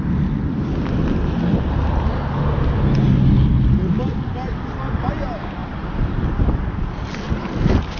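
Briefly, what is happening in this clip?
Steady outdoor roar of passing road traffic and wind on the microphone.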